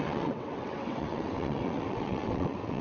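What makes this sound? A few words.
passing train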